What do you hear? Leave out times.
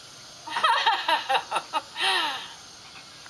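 Hill myna mimicking human laughter.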